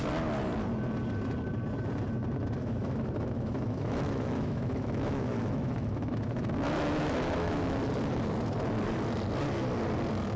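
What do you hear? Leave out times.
Several motorcycle engines revving loudly at close range, the pitch climbing and falling again and again.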